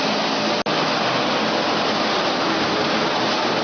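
Steady rushing background noise, cut off for an instant just under a second in.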